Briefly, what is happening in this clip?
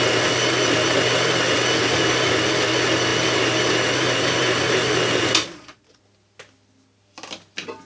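Electric countertop blender grinding a load of cooked meat and vegetables into pâté.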